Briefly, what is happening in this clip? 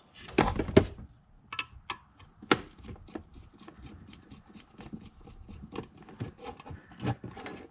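Small screwdriver turning the terminal screw of a plastic LED controller box, making a run of light clicks and scrapes.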